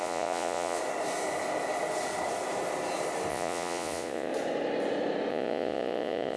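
Radio-controlled model trucks running: a steady mechanical drone with a high whine over it, changing in tone about four and a half seconds in.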